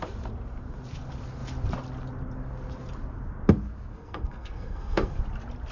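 Handling noises at a kayak strapped onto a car's Thule Hullavator roof-rack lift: scattered light clicks and knocks, with one loud sharp knock about three and a half seconds in.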